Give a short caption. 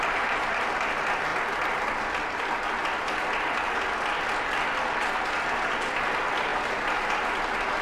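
Audience applauding steadily in a concert hall.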